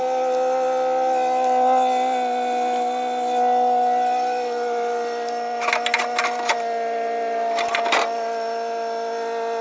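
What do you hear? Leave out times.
Yanmar B22 mini excavator running, a steady whine of several even tones that shifts slightly a couple of times.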